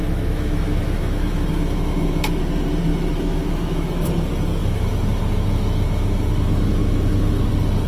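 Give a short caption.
Diesel engine of a Caterpillar 305D CR mini excavator idling steadily, heard from inside the closed cab with the air conditioning blowing.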